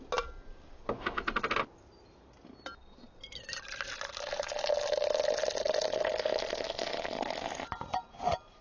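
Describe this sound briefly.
Handling clinks from a blue enamel coffee pot on a camp stove.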